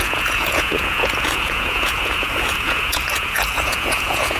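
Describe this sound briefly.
Eating sounds: chopsticks clicking and tapping against a cauldron-lid griddle and dishes, and chewing.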